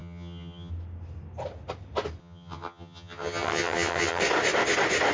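Manual pull-cord food chopper being worked, its blades spinning with a fast, loud rattling whirr as it chops fresh parsley, starting about halfway through. Before that, a few clicks and knocks as the chopper is handled and its lid fitted.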